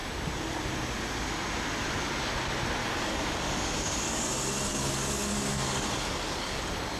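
Road traffic rumbling, with a motor vehicle passing close: its engine and tyre noise swell to a peak about four to six seconds in, then fade away.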